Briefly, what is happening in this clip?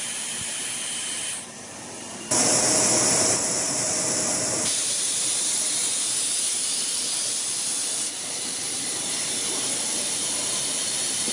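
Gison GPD-231 air-powered drill running on compressed air.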